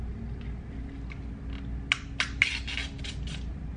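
Plastic takeout container and its contents being handled: a quick cluster of sharp clicks and crackles about two seconds in, lasting about a second and a half.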